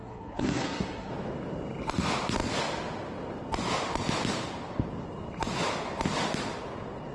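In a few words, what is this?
fireworks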